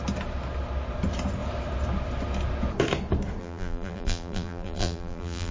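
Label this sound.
trim router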